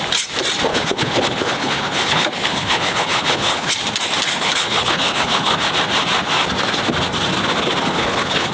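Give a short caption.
Detailing brush scrubbing a foam-covered car engine bay: bristles rubbing over plastic and metal in rapid back-and-forth strokes, kept up steadily throughout.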